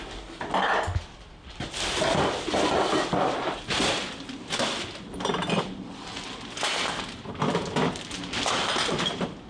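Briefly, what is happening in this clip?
Household items being handled and cleared out: irregular clatter, knocks and clinks of food containers, jars and bottles, mixed with rustling.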